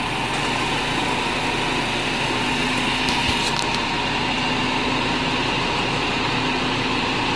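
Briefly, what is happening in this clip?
Harbor Freight mini wood lathe running at a steady speed: an even motor hum and whine with a wooden blank spinning free between centres, with no cutting.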